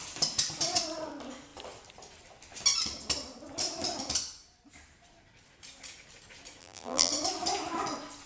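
A Yorkshire terrier puppy worrying a toy mouse on a wooden floor in three noisy bouts. Each bout has wavering pitched sounds and quick clicks of claws and toy on the floorboards.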